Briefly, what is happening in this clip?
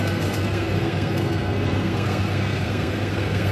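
Steady low hum of a running kitchen appliance.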